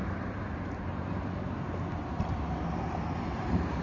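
Steady road traffic noise with a low rumble, from cars on a multi-lane road beside the sidewalk.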